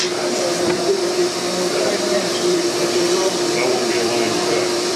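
Steady mechanical drone with one constant hum running through it, with faint voices murmuring underneath.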